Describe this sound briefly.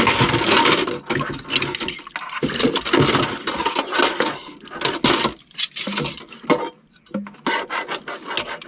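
Dishes being washed by hand at a kitchen sink: tap water running and splashing, with clinks and clatters of cutlery and dishes.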